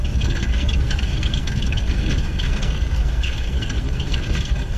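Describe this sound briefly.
Car driving on a gravel road, heard from inside the cabin.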